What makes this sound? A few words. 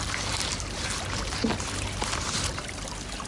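water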